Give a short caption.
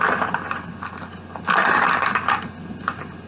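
Crinkling of a foil-and-plastic chocolate bar wrapper being handled, in several irregular bursts with quiet gaps between.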